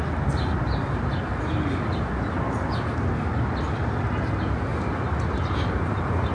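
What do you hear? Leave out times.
Outdoor city ambience: a steady low rumble of urban background noise.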